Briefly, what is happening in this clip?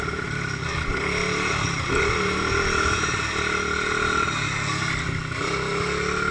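Dirt bike engine running under way, heard from on board the bike, with the revs rising and falling.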